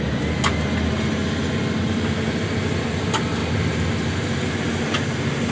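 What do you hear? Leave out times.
A boat's engine running steadily under way, heard from inside the wheelhouse, with a few short sharp knocks in the choppy sea.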